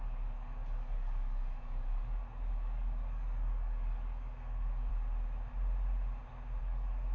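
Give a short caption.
Car heard from inside the cabin while stopped in traffic: a loud, steady low rumble from the idling engine.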